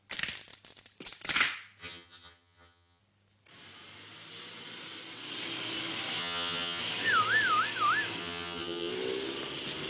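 A few sharp knocks and scuffs, then a police car's engine swelling as it approaches. Its siren gives a short warble of three rises and falls about midway, and the engine note climbs near the end.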